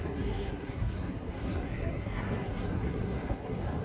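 Wind buffeting the microphone, a steady low rumble over the outdoor city background.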